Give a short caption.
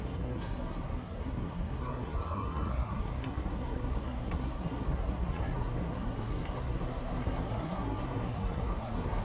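Busy city street traffic: a steady rumble of passing cars and other vehicles.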